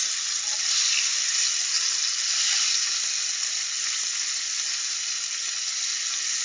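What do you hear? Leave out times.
Fish fillets frying in a really hot pan, a steady sizzle with no break; the fish is browning fast.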